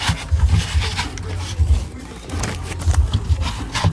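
Handling noise from a phone being moved about at close range: uneven low bumps with scattered clicks and scraping rustles.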